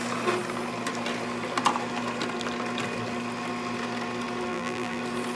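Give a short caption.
Slow juicer's motor and auger running steadily with a hum, crushing green apple.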